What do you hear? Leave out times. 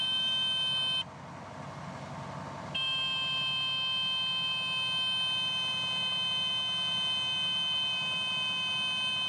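Cessna 170A stall warning horn sounding a steady high-pitched tone over the engine and cabin noise.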